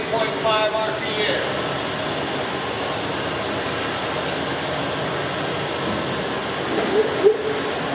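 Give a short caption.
A Leblond Model NI heavy-duty engine lathe starting up under power.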